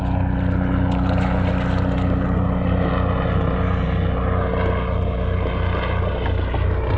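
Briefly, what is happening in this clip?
Helicopter flying over: a steady engine and rotor drone with a fast, regular pulsing beat in its low end.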